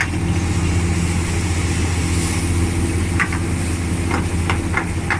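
Spaghetti sizzling as it is tossed and stirred in a nonstick frying pan over a gas burner, with oil frying in a wok alongside. A wooden spatula scrapes and taps the pan in a run of short clicks in the second half, over a steady low hum.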